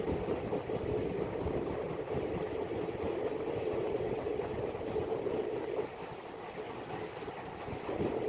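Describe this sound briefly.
Express train coach running at speed, heard at an open doorway.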